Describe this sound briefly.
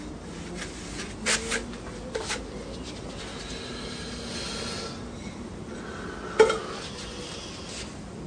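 Metal parts of a Ricoh IM C copier fuser unit clinking and clattering as the fuser belt assembly is taken apart by hand.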